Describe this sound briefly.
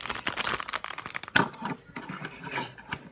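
Crinkly plastic toy packaging being crumpled and torn open by hand: a dense, irregular run of crackles and rustles.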